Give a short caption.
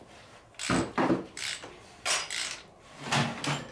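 Metal tools and engine parts knocking and clinking against each other, about half a dozen sharp knocks with a short ring.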